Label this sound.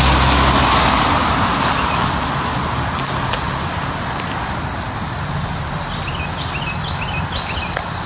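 car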